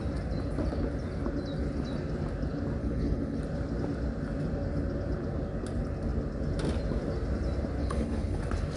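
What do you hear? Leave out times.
Tennis ball struck by rackets.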